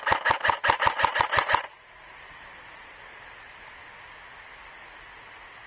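Airsoft electric gun (AEG) firing a full-auto burst: a rapid, even string of mechanical clacks, about seven a second, that stops about one and a half seconds in, leaving only steady outdoor hiss.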